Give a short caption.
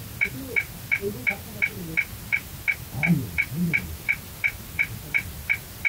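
A car's indicator flasher ticking in the cabin of a stopped car.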